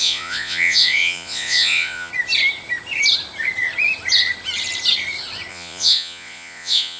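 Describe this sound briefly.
Small garden birds chirping and singing, many short, quick calls overlapping one after another.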